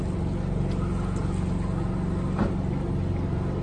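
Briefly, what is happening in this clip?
A small sailboat's engine running steadily while motoring in a calm, with a low even hum.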